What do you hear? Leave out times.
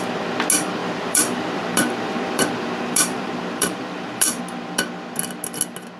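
Tin snips cutting through a plastic egg-crate lighting panel, each cut through a rib giving a sharp snap. A few scattered snaps come first.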